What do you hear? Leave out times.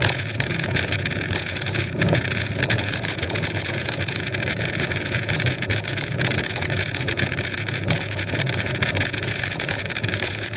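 Mountain bike rolling fast over a gravel road, heard from a camera mounted on the bike: a steady rush of tyre noise and wind with many small clicks and rattles from gravel and the bike.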